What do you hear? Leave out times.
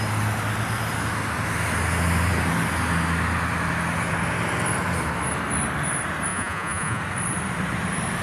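Road traffic passing: a steady rush of tyre noise with engine hum, swelling each time a vehicle goes by.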